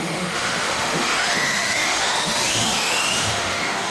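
Electric off-road RC buggies racing: several high-pitched motor whines gliding up and down as the cars accelerate and brake, over a steady wash of noise.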